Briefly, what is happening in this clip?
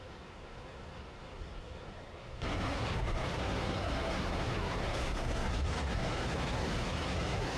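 Small mountain creek cascading over rocks, a steady rush of water.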